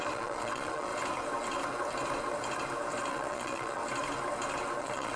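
Innofood KT7600 stand mixer running steadily at speed 6, its motor humming while the silicone beater creams butter and sugar in the bowl.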